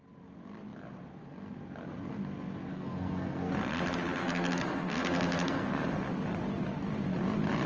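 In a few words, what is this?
ATV engine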